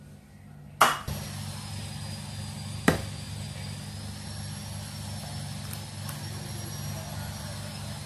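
Two sharp knocks of a plastic ladle on cookware, one about half a second in and a higher click a couple of seconds later, over a steady low hum with a faint high whine.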